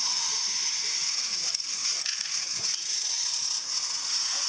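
Battery-powered TOMY Thomas the Tank Engine toy locomotive's small motor and plastic gears whirring steadily in a high-pitched whine as it climbs a plastic track ramp.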